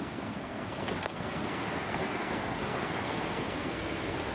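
Mountain creek rushing steadily over rocks, a continuous wash of moving water.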